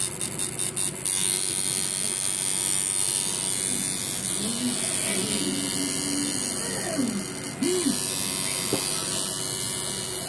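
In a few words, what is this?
tattoo machine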